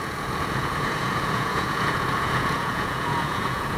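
Steady wind rush on the microphone and road noise from a motorbike riding along a street, with the bike's engine running underneath.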